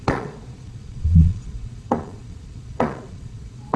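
Four sharp clicks from someone working a computer's input (clicking or tapping while editing on screen), spaced about a second apart, with a short low thump between the first and second.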